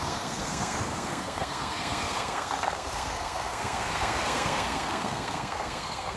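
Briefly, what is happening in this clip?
Small sea waves breaking and washing up a sandy beach in a steady rush that swells and eases a few times, with wind buffeting the microphone.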